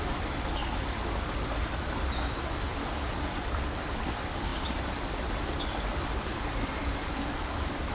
Brussels, Kinsendael natural reserve, along the Groelstbeek river
Sirens in the background.
SD-702, Me-64, NOS
Uccle, Belgium, 10 January 2012